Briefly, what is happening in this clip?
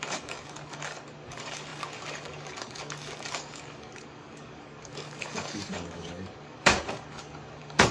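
A sealed plastic snack bag crinkling as it is squeezed and pulled at to pop it open.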